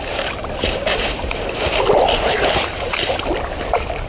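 Water splashing in short bursts as a hooked brown trout thrashes at the surface beside a landing net, with a few sharp clicks, over a steady low wind rumble on the microphone.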